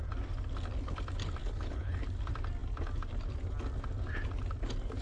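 Wind buffeting the microphone of a handlebar-mounted camera on a moving mountain bike: a steady low rumble, with scattered ticks and rattles from the bike as it rolls over the road.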